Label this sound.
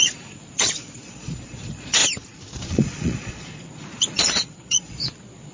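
lovebird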